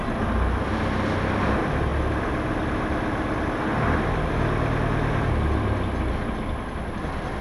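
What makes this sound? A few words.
engine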